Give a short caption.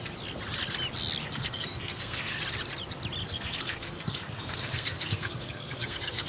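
Many small birds chirping and twittering in a continuous, dense chorus.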